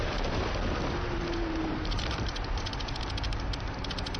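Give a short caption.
Loud, distorted in-car noise of a Porsche being driven on track: engine, wind and road noise blended together.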